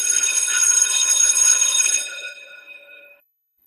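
A bell ringing: it starts suddenly, rings steadily for about two seconds, then dies away over the next second or so.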